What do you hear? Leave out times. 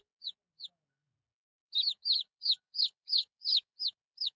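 Junglefowl chicks peeping.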